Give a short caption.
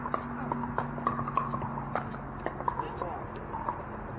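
Pickleball paddles striking a hard plastic ball: a quick, irregular run of sharp pops through a rally.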